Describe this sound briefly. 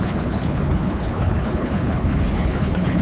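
Outdoor city ambience: a steady hum of distant traffic with faint, scattered chirps of small birds.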